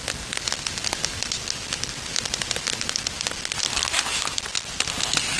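Wood campfire on a grate crackling, with irregular sharp pops and snaps over a low hiss; the loudest pops come about a half and one and a half seconds in.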